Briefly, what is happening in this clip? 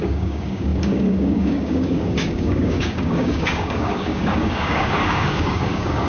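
Cabin noise of a ČD class 814.2 RegioNova diesel railcar under way: steady diesel and running noise with sharp knocks of the wheels over rail joints.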